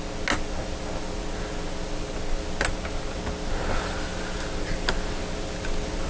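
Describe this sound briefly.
Plastic spudger tools clicking and tapping against the keyboard bezel and retaining tabs of a Dell Inspiron N5040 laptop as the keyboard is pried free: a handful of sharp, separate clicks.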